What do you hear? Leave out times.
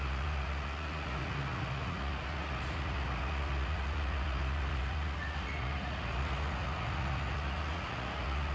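Farm tractor's diesel engine running under load as its front loader lifts and moves square straw bales, the low engine note shifting up and down several times as it works.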